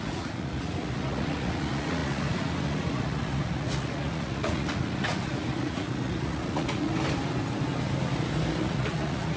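Street traffic noise with a steady low engine hum from motor vehicles. Two sharp clicks or knocks about two-thirds of a second apart come near the middle.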